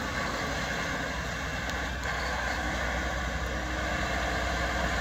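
Farm tractor engines running steadily as parade tractors pass close by, a deep low hum that grows a little louder near the end as a big tractor comes nearer.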